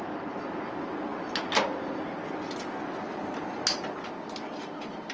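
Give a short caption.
Spatula and frying pan clinking and knocking against the gas stove a few times over a steady low hiss.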